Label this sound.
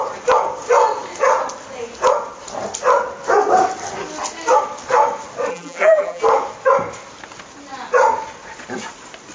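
dog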